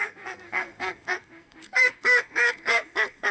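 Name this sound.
duck call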